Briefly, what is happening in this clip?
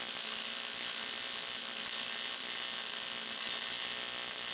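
AC TIG welding arc from an AHP AlphaTIG 200X on 1/8 in aluminium.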